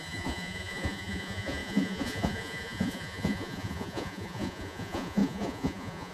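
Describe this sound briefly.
Electric multiple-unit train running on the line.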